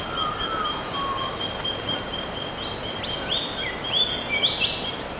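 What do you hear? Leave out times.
Australian bush birds calling in the early morning.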